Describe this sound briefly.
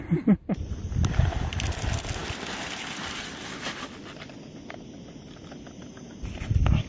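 Steady hiss of a liquid-fuel camp stove burner running under a pot.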